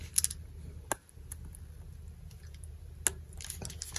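A few faint, short clicks and some rubbing as a Nikon D3 camera body with a lens-mount adapter fitted is handled and turned over; otherwise near quiet.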